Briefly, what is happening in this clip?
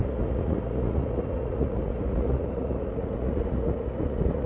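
Steady riding noise from a BMW R 1250 GS Adventure motorcycle at an even cruising speed: wind rushing over the microphone mixed with the boxer-twin engine and tyre noise, with no revving or gear changes.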